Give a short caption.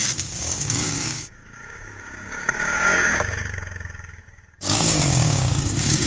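Kawasaki KX450F motocross bike's single-cylinder four-stroke engine revving up and down repeatedly as it is ridden around a dirt track.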